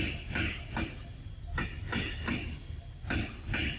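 Long-tailed macaque chewing soft, ripe mango with wet smacking clicks of the mouth, about two a second, some coming in quick pairs.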